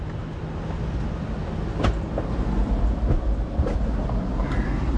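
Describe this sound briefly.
A steady low vehicle rumble, with several sharp clicks and knocks scattered over it.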